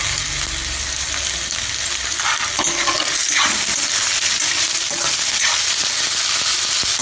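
Chopped onions, capsicum and tomatoes sizzling in hot oil in a kadhai while a steel spoon stirs them, with frequent clinks and scrapes of the spoon against the pan.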